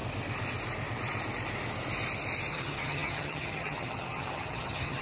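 Steady rumble of passenger train carriages rolling past on the rails, easing slightly near the end, with wind buffeting the microphone.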